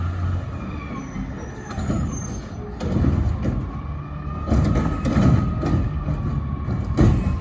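Front-loader garbage truck's diesel engine running, with a faint steady whine and several knocks and clanks from about five seconds in.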